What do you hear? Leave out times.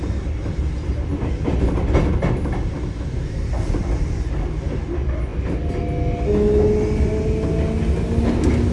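Sotetsu 9000 series electric train running, heard from inside the car: a steady low rumble with wheels clacking over rail joints.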